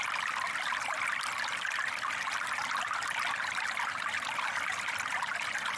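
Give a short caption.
Gentle stream of water trickling steadily, an even running sound full of small fine splashes.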